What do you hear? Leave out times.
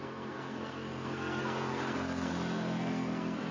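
A motorcycle riding up the road and passing by.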